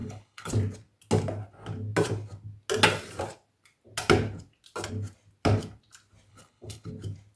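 Wooden spoon mashing and stirring soft cooked pumpkin in a stainless steel saucepan: repeated scraping, squelching strokes against the pot, irregular, about two a second.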